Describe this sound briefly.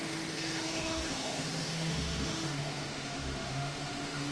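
Power tool running steadily: a loud hiss over a steady motor hum, cutting in and out abruptly.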